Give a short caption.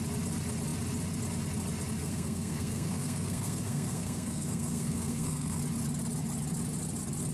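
1969 Camaro Z28 drag car's V8 idling steadily at a loud, even level.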